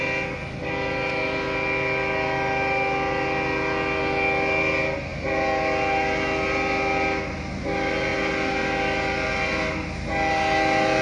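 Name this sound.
train horn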